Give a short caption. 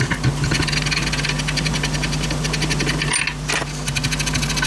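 Small metal parts and hex keys clinking and clicking as a drill grinder is taken apart on a metal bench: scattered sharp knocks and rattles as fasteners are undone and castings and parts are lifted off and set down, over a steady low hum.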